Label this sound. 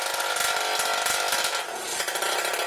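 motorbike engine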